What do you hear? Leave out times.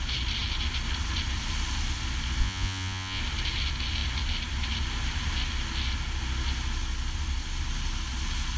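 Light aircraft engine and propeller of a STOL Cessna 150 with a 150-horsepower conversion, running steadily and loudly with a deep hum and an airy hiss.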